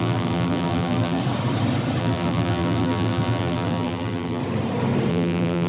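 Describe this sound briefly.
GM Vortec engine of a pickup truck idling steadily.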